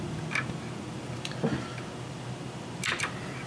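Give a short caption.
Keys clicking on a Tandy Color Computer 3 keyboard: a handful of separate presses.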